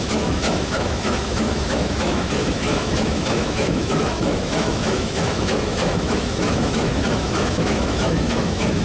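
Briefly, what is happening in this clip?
A steam-hauled train running through a tunnel, heard from a carriage window. The locomotive's rhythmic beats and the rolling wheels echo loudly off the tunnel walls, with steam hissing.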